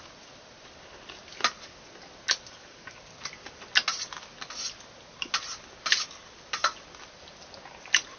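Scattered light clicks and clinks of utensils against dishes, about ten separate taps spaced unevenly, several close together in the middle.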